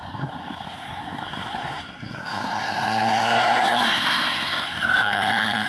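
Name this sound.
mini bike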